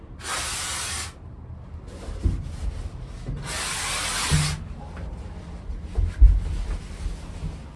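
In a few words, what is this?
spray foam gun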